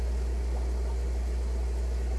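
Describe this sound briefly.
Steady low hum of aquarium equipment (filters and air pumps) with a faint watery hiss and a few light clicks.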